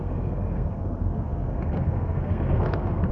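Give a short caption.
Inside a moving double-decker bus: a steady low engine and road rumble, with scattered rattles and knocks from the bodywork.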